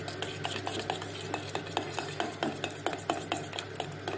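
A spoon stirring thick gram-flour (besan) pakora batter with curd in a steel bowl: wet squelching, with quick light clicks of the spoon against the bowl several times a second.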